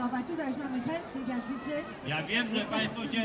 Szreniawa, National Museum of Farming - beer festival
two presenters on stage explain the different colors beer can have and what it means for the flavor and type. plenty of people occupying the lawn, enjoying warm spring sunday and their beer they got at the stalls around the lawn.